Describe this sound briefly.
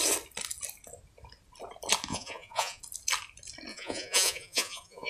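Close-up slurping and wet chewing of instant noodles eaten with chopsticks: a run of short smacking clicks.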